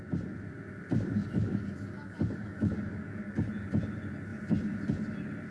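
Dramatic suspense cue played for a TV show's decision moment: a low heartbeat-like thump repeating evenly about two and a half times a second over a steady hum.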